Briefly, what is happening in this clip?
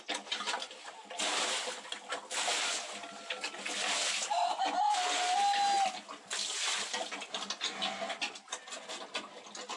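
Pigs eating wet feed at a trough: steady wet chewing and slurping.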